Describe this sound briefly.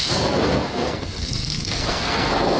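Wind buffeting the microphone of a camera moving downhill on skis, rumbling in two swells, over a steady hiss of skis sliding on packed snow.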